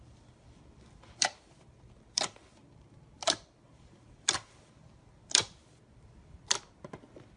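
Thick white slime popping as a finger pokes into it again and again: six sharp pops about a second apart, then a few fainter clicks.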